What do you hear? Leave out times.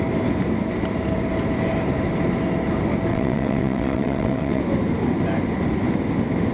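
Steady cabin drone of an Airbus A350-900 on approach, heard from inside the cabin: Rolls-Royce Trent XWB engines and rushing airflow.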